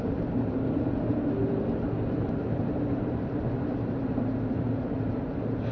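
Steady road noise inside a car's cabin at freeway speed: tyres on the pavement and a low, even engine hum.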